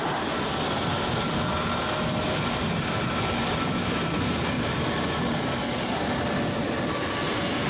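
Jet engines of an Airbus A320neo (Pratt & Whitney PW1100G geared turbofans) running at low thrust as the airliner taxis after landing: a steady loud rush with faint whining tones through it. Near the end a high whine slides down in pitch.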